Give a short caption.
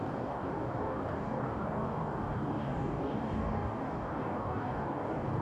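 A steady rushing background noise runs throughout.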